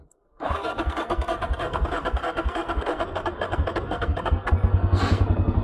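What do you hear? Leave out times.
Suzuki DR-Z's electric starter cranking in four short bursts.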